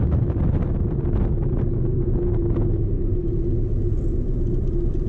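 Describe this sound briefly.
Harley-Davidson V-twin motorcycle under way, its engine running under heavy wind and road rush.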